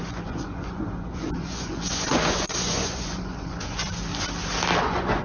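Thin cotton printing cloth rustling and swishing as it is lifted and handled, with a long swish about one and a half to three seconds in and shorter ones near the start and about four and a half seconds in.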